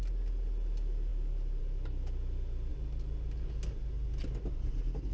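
1998 Chevrolet Tracker's four-cylinder engine running steadily under load, heard from inside the cab, with a few sharp knocks and rattles from the body. The driver finds the engine running badly.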